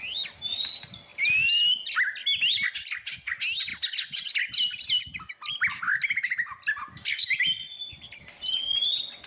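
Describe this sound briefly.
Several songbirds in an aviary chirping and calling over one another in quick rising and falling whistled notes.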